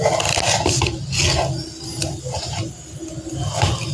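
Hands adjusting the extendable headband sliders of over-ear Bluetooth headphones: faint rubbing and handling noise with a few light clicks.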